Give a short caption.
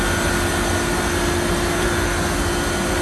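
Mitsubishi Heavy Industries commercial air conditioner outdoor units running: a steady low hum of compressor and condenser fans with a constant tone held over it.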